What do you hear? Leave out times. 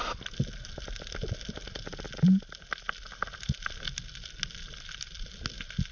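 Underwater reef sound heard through an action camera's housing: a steady low rumble with constant crackling and clicking.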